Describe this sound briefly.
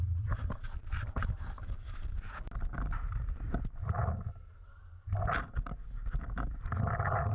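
Rumbling handling and wind noise on a paintball-gun-mounted GoPro as the player moves, with scattered sharp knocks.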